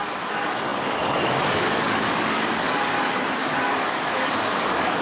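Busy city traffic ambience: a steady wash of road traffic noise.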